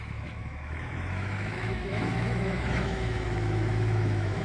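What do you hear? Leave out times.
Preet 955 tractor's diesel engine labouring as it pulls a heavy trolley up over mounds of loose earth, front wheels lifting under the load.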